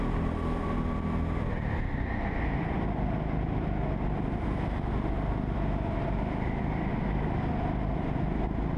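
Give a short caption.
A rental go-kart's engine running hard, heard from onboard.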